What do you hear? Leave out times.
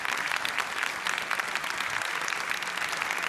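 Audience applauding.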